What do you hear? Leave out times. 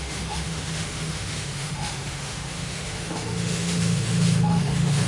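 Handheld electric fogging machine spraying a disinfectant fog.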